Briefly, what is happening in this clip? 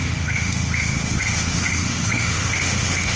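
Outdoor ambience with a steady low rumble and a high hiss.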